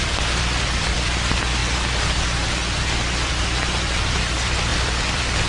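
Steady hiss and low hum of an old film soundtrack, with a few faint clicks.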